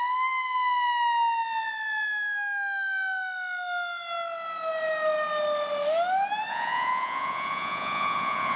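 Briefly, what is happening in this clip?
Fire engine siren in a slow wail.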